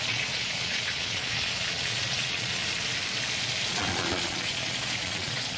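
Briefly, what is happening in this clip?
Battered zucchini flowers deep-frying in a pan of olive oil: the hot oil bubbling with a steady, dense sizzle and crackle.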